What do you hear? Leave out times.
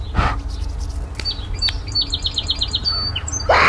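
Cardinal-style bird calls: three quick whistled notes sliding down in pitch.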